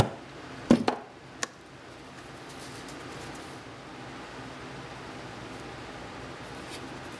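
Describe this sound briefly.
Hand tools working leather on a bench: quiet handling.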